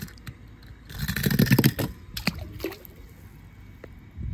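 A die-cast toy car clicks on a ramp of wooden craft sticks, then splashes loudly into pool water about a second in. Water sloshes and a few more clicks follow.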